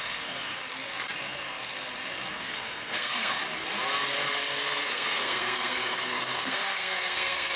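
Cordless drill running slowly, its bit cutting through a nylon engine mount to enlarge a pilot hole. The motor's pitch wavers as the trigger is eased, with a sharp click about a second in, a brief louder surge about three seconds in, and the pitch dropping under heavier cutting near the end.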